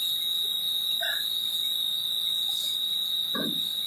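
Crickets chirping as one steady, high, unbroken tone, with a couple of faint, brief murmurs of voices.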